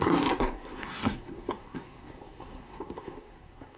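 Box packaging handled: a few crinkling rustles and clicks in the first second or so, then faint scattered ticks.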